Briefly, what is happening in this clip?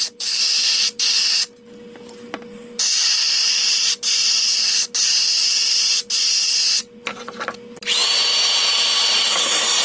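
Airbrush spraying paint in many short hissing bursts.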